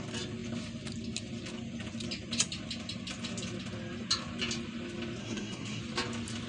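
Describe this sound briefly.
Scattered sharp clicks and knocks from cardboard briquettes being loaded into a small briquette stove and a lighter being struck to light them, over a steady low hum.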